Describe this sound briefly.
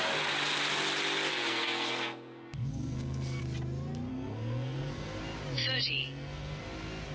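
Whipple-supercharged 5.0 L Coyote V8 of a Ford F-150 accelerating at full throttle, its pitch climbing through each gear and dropping back at every upshift.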